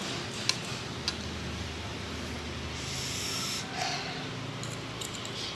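A person reacting to very spicy noodles: puffing breath out through pursed lips, then a hiss of air sucked in through clenched teeth about three and a half seconds in. A couple of light fork clicks come early, over a steady low hum.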